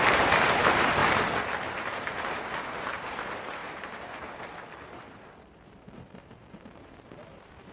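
Audience applauding in a large hall, heard through a live camera feed's microphone; the clapping fades away over about six seconds until only a faint hiss is left.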